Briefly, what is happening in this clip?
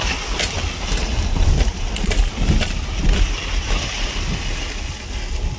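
Wind buffeting the microphone: an uneven low rumble that rises and falls in gusts, with a few sharp clicks.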